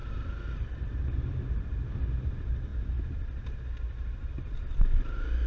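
Honda CRF250L single-cylinder engine running at low speed, with wind rumbling on the microphone. A sharp knock about four and a half seconds in as the bike rolls off the pavement onto a dirt trail.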